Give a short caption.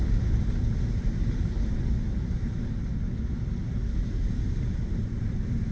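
Inside the cab of a Ford F-150 pickup rolling along a dirt road: a steady low rumble of tyres and engine.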